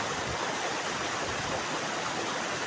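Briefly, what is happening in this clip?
Tall waterfall plunging down a cliff into a rocky pool: a steady, even rush of falling water.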